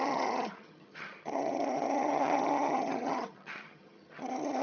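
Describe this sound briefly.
A poodle growling aggressively, teeth bared, at a hand touching it.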